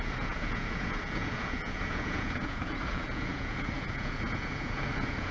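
Steady rush of wind and road noise from a moving motorcycle, with the engine running underneath at a constant speed.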